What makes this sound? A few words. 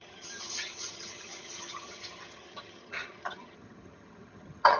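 pouring water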